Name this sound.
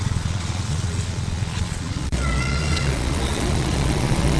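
monkey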